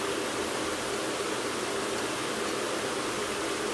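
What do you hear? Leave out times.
Steady low hiss with a faint hum: room tone, with no distinct handling sounds.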